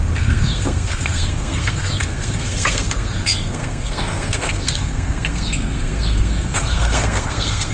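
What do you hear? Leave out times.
Kittens scrabbling and tumbling on a plastic sheet.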